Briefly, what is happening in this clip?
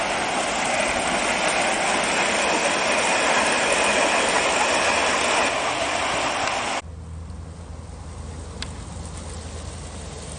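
A 10mm-scale model of a Stanier Coronation Pacific locomotive and its coaches rolling along a raised garden track, giving a steady rattling rush of wheels on rail.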